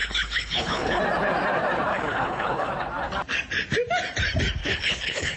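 Laughter: snickering that starts as a quick, even run of short giggles, then runs on as a denser stretch of chuckling.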